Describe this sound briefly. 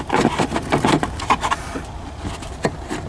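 Irregular clicks, taps and short scrapes of a tape pancake's plastic hub being handled and shifted on a metal reel flange while it is lined up with the screw holes.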